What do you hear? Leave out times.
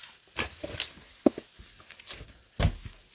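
Irregular soft knocks and thuds in a quiet room, as of someone stepping about and handling objects.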